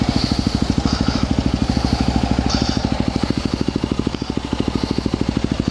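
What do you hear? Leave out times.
2010 Yamaha WR250R's single-cylinder four-stroke engine running at a low, steady, even beat.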